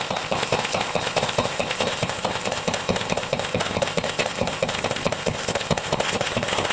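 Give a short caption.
A 1952 Lister A hopper-cooled single-cylinder stationary engine running steadily, with an even, regular beat.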